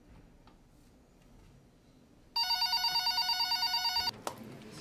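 Telephone ringing: a single ring with a rapid warble, starting about halfway through and lasting under two seconds, after a stretch of quiet room tone with a few faint clicks.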